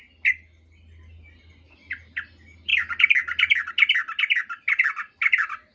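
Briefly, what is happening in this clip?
Caged yellow-vented bulbuls calling in a worked-up, rival-seeking state.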